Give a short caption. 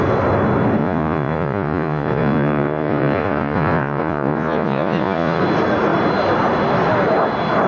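Loud, continuous jet noise from a JF-17 Thunder fighter's Klimov RD-93 afterburning turbofan as it flies display maneuvers overhead. The level stays steady apart from small dips.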